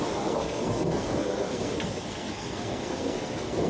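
Thunder rumbling over steady rain, easing in the middle and swelling again near the end, with a few faint raindrop ticks.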